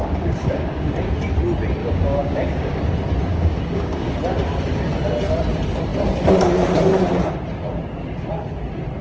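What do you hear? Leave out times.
Terminal moving walkway running with a steady low rumble under faint, distant voices.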